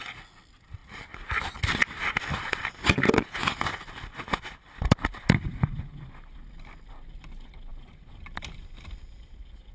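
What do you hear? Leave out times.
Brown trout being netted beside a small boat: water splashing.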